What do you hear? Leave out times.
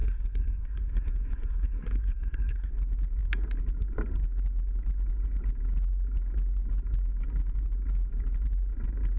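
Mountain bike riding a dirt forest track: a steady, deep rumble of wind and the bike's rattle on the camera's microphone.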